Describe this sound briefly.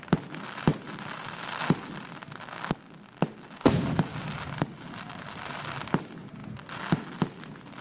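Aerial fireworks in a rapid, continuous string of bangs with crackling between them: the grand finale of a fireworks display.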